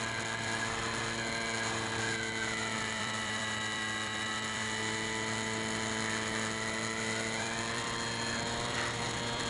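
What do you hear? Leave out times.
Model airplane's motor and propeller running steadily, heard through the plane's own onboard camera. It is a constant buzzing whine with a slight wavering in its upper pitch.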